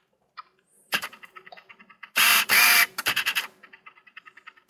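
Scattered clicks of computer keyboard keys being pressed, with two louder rustling scrapes close together about two and a half seconds in.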